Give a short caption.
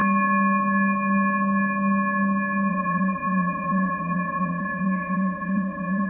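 Hand-held brass singing bowl ringing and slowly fading: a low hum with a wavering beat under several higher overtones.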